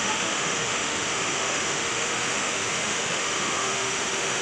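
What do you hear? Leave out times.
Ship's main diesel engine running in its engine room: a loud, steady roar.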